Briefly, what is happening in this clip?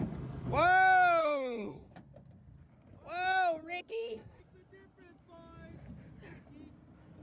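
2002 Toyota Tacoma pickup's engine revving under light throttle, the wheels spinning so the electric rear locker can engage.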